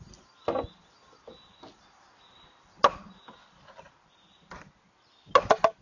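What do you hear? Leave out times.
Bamboo being chopped with a blade: a dozen or so sharp woody strikes at irregular intervals, some in quick pairs.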